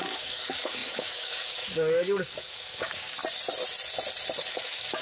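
Sliced onions and tomatoes sizzling in a metal pot over a wood fire, with a ladle clicking and scraping against the pot as they are stirred. A man's voice is heard briefly twice.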